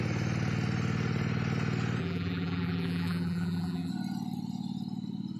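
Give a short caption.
Riding lawn mower engine running steadily while the tracked mower pulls a moldboard plow through the soil.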